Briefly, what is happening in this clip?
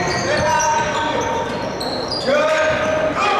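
A basketball being dribbled on a hardwood gym floor during live play, under steady shouting and talk from players, coaches and spectators, echoing in the gymnasium.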